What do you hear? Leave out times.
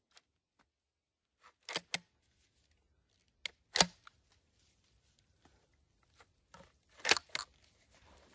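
Metal clicks and clacks of a Cobray Terminator single-shot 12-gauge shotgun being handled at its action: about a dozen sharp clicks at uneven intervals.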